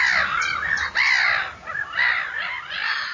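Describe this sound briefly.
Black-headed gulls calling, many repeated calls overlapping.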